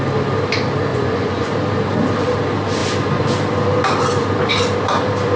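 Metal spoon spreading ketchup on bread slices on a plastic cutting board: soft scraping with a few light clicks and taps, one about half a second in and a cluster between three and a half and five seconds in, over a faint steady hum.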